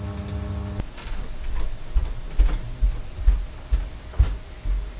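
2-meter FM repeater signal on a Kenwood TR-7950 transceiver. For about a second an open carrier with a steady hum and no voice, then the signal drops out and only faint irregular ticks and low thumps remain. Near the end the carrier and its hum come back.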